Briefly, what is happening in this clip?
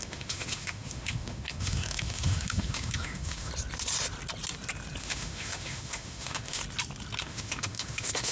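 A person eating rice by hand with their mouth close to the microphone: irregular wet smacks and clicks of lips and sucked fingers, with a few brief sucking sounds.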